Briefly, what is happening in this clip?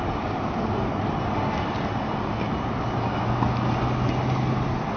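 Steady rush of city road traffic.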